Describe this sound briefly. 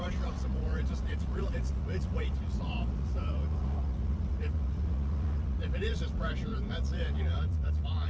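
Cammed 5.3 L LS V8 pickup heard from inside the cab while driving, with steady road noise.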